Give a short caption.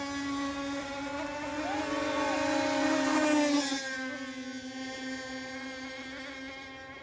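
High-speed RC racing boats running flat out, their motors giving a steady high-pitched buzz.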